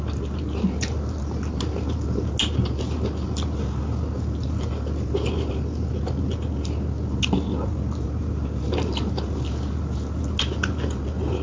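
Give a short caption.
A person chewing and swallowing mouthfuls of fufu and vegetable soup: soft chewing and wet mouth noises with scattered sharp smacks and clicks, a few of them much louder.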